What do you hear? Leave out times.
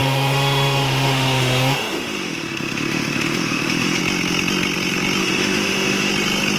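Stihl MS 440 chainsaw in an Alaskan chainsaw mill ripping lengthwise through a southern yellow pine log.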